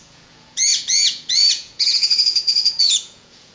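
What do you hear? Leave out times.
Caged songbird singing.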